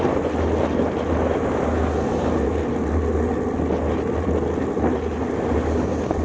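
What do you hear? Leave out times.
Steady wind rush on a handlebar-mounted camera's microphone, with tyre and road noise from a road bicycle rolling along a paved highway shoulder.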